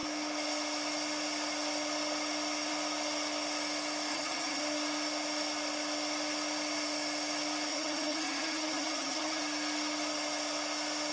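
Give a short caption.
Tiptopcnc 1325 CNC router spindle running and carving MDF board with a tapered bit: a steady whine over an even hiss of cutting, with no change in pitch or level.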